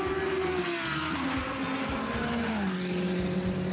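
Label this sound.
race car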